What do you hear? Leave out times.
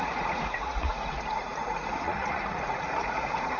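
Steady underwater water noise picked up by a camera in its dive housing: a rushing, gurgling wash that swells and fades a little.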